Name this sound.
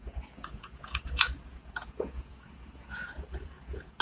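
handling noise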